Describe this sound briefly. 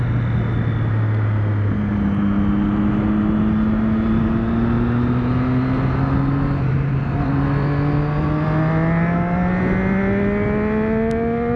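Motorcycle engine heard from the rider's seat with wind rush: it cruises with a slowly falling tone.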